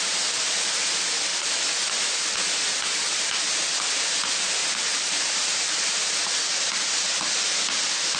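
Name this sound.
chopping wood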